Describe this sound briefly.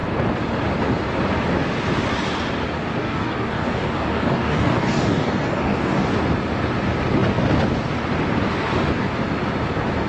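Wind rushing over the microphone of a moving motorbike, with the engine and road noise underneath, steady throughout.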